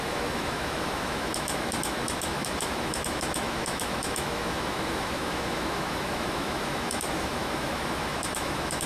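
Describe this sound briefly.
Scattered sharp clicks at a computer, mostly singly or in pairs.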